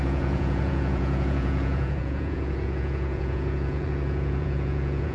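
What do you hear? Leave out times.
A vehicle engine running steadily.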